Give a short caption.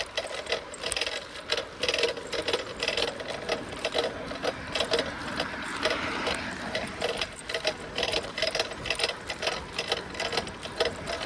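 Bicycle ticking and rattling rapidly in a fast, even buzz as it rolls along at speed.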